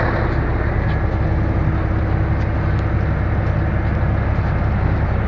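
A heavy engine running steadily, a deep even hum with a few faint clicks over it.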